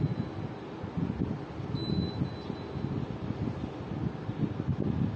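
Split air conditioner's indoor unit beeping as it receives commands from a universal remote: one beep of about a second at the start, then a shorter beep about one and a half seconds in. The beeps sit over low background noise.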